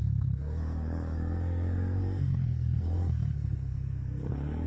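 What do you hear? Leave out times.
Yamaha Serow 225's single-cylinder four-stroke engine, breathing through a SUDCO PWK28 flat-slide carburettor and an RSV aftermarket muffler, revving up and shutting off repeatedly as the bike is ridden hard on dirt.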